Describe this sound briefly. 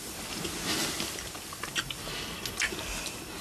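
People eating at a table: faint chewing and small clicks of hands and dishes.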